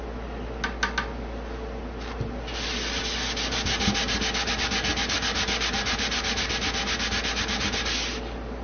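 Scouring sponge scrubbing toothpaste into a hair-dye stain on a wooden surface: fast, even back-and-forth rubbing strokes that start about two and a half seconds in and stop abruptly near the end.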